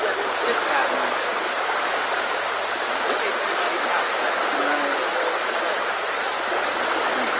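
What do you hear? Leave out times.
Steady rushing noise of the kind made by flowing water, even and unchanging throughout.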